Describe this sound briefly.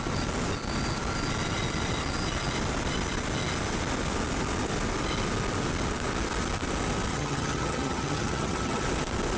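Loud, steady wind rush over the microphone at highway speed, mixed with the drone of a Royal Enfield Continental GT 650's parallel-twin engine held in sixth gear near top speed. The sound stays level, with a faint thin whine running through it.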